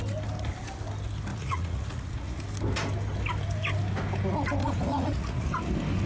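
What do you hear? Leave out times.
A flock of chickens clucking softly while they eat.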